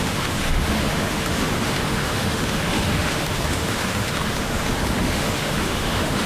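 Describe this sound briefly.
Yellow Funnel Spring, a muddy hot spring, surging and splashing in its crater: a steady watery rush.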